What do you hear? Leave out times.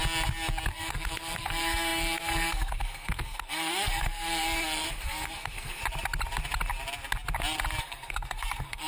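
Dirt bike engine heard from a camera mounted on the bike, revving up and falling off again and again through a motocross lap, with frequent sharp knocks from the rough track and a steady low rumble.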